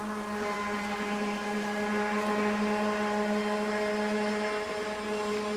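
A motor running at a constant speed: a steady, unchanging pitched hum.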